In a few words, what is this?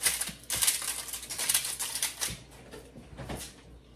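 frying oil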